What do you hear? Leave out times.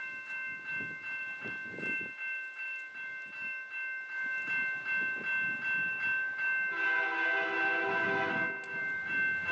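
Freight train led by three EMD GP20C-ECO diesel locomotives approaching, a bell ringing steadily in quick strokes.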